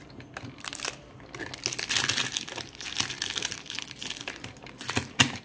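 Plastic wrapping crinkling and rustling as a plastic toy capsule is handled, with a few sharp clicks and knocks of the hard plastic case, the loudest one near the end.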